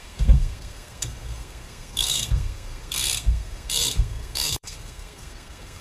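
Ratchet spanner clicking in four short strokes, under a second apart, as it winds the forcing screw of a three-jaw puller drawing the center support bearing off a driveshaft. Two dull knocks come before the strokes, and the sound cuts off abruptly about four and a half seconds in.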